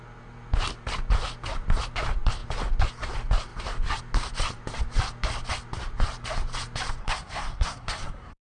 Sound effects > Human sounds and actions
Sneakers scuffing across floor. Used my own sneakers
dragging, shoes, shuffling